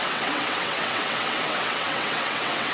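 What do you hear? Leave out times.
Steady rush of water pouring into a sea turtle rehab tank through its filtration return pipes.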